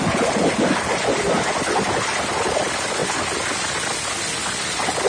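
Firecrackers packed inside a burning giant effigy going off in a dense, continuous crackle.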